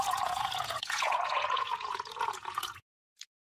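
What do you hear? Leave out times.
Soda water poured from a bottle over ice into a glass.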